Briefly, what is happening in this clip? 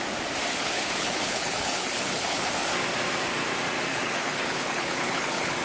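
Rough hurricane-driven surf breaking on a beach, with wind buffeting the microphone.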